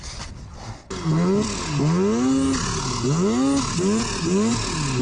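Snowmobile engine comes in loud about half a second in and revs up and down in repeated pulls, about once a second, as the sled is throttled to break free from deep snow where it is stuck.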